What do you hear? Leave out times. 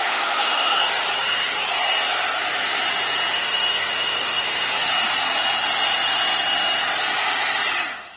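One-step hot-air dryer brush, a knock-off of the Revlon One-Step, running on its high setting while it is brushed through thick hair: a steady rush of air with a thin, steady whine.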